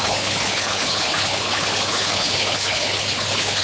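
Steady splashing and trickling of water circulating through a saltwater aquarium, with a low, steady pump hum underneath.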